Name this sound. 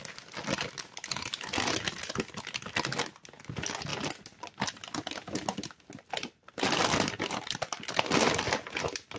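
chip bag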